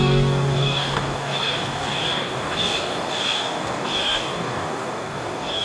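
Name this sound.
bird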